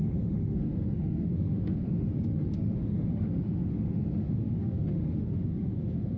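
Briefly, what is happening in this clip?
Cabin noise inside a Boeing 737-800 at takeoff and initial climb: a loud, steady, deep rumble from its CFM56-7B turbofan engines at takeoff thrust and air rushing past the fuselage.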